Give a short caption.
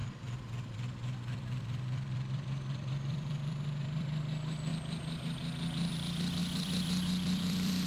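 Diesel pulling tractor's engine under full load, revving up as it launches with the weight-transfer sled.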